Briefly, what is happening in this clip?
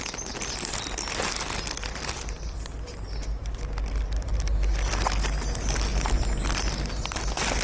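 Small birds chirping over a steady low rumble.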